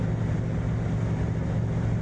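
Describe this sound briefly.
Passenger ferry's diesel engines running steadily under way at about 18 knots: a deep, even drone. Over it is the rush of the wake and the wind along the hull.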